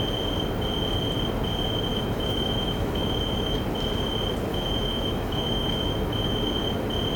Soundscapes > Urban
250811 04h02 Albi 71 Bd Alsace Lorraine - Night ambience NT5o
Subject : Date YMD : 2025 August 11 Early morning : 04h02 Location : Albi 81000 Tarn Occitanie France. NT5 with a omni capsule (NT5-o). Weather : 24°c ish 60% humidity clear sky, little to no wind (said 10km/h, most locations I was was shielded) Processing : Trimmed and normalised in Audacity.